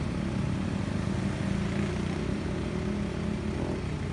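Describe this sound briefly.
Boom truck's engine running steadily to drive the aerial bucket's hydraulics.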